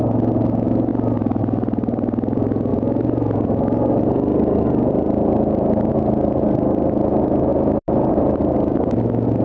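Yamaha Grizzly ATV's single-cylinder four-stroke engine running steadily at low speed as the quad crawls over a rocky trail. The sound cuts out for a split second about eight seconds in.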